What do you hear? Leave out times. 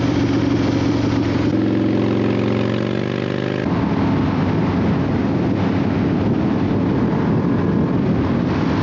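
Motorcycles riding under way, a Harley-Davidson Fat Bob and a Yamaha R7, engine pitch rising and falling with throttle and gear changes; the sound jumps abruptly several times.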